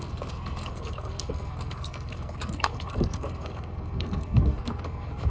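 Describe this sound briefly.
Water poured from a plastic bottle into the water tank of a Philips automatic espresso machine, trickling and splashing, over a steady low hum.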